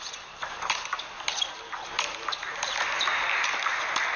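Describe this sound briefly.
Table tennis rally.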